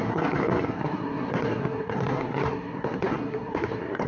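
Aerial fireworks going off in rapid succession: many sharp bangs and crackles, several a second, with no let-up.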